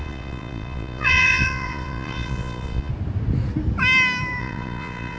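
A cat meowing twice, two long drawn-out meows about three seconds apart, each sliding slowly down in pitch.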